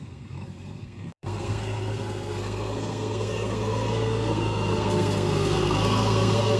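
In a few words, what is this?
backhoe loader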